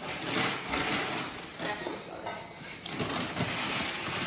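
Rustling of a plastic bag and light knocks of a metal bowl being handled on the floor, over a steady high-pitched whine.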